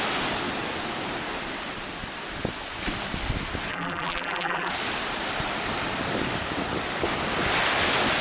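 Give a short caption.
Sea surf.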